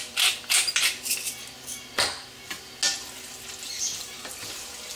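Pepper mill grinding black pepper with a few quick clicking turns, then two sharp knocks about two and three seconds in, followed by a wooden spoon stirring thick white sauce and vegetables in a stainless steel saucepan.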